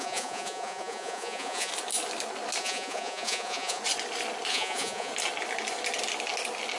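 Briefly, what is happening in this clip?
Cheese sauce squeezed from a foil pouch into a pot of cooked pasta shells: the pouch crinkles, and a plastic slotted spoon clicks against the pot.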